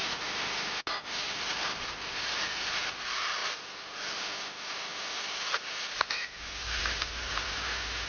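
Oil sizzling in a hot wok as shredded pork, then chili peppers and celery, are stir-fried. The metal spatula clicks and scrapes against the wok a few times near the end.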